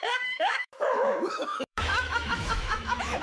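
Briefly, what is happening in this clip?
A person laughing hard in rapid, repeated bursts.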